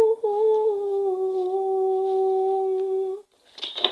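A woman humming one long, steady note that stops about three and a half seconds in; the humming starts again just before the end.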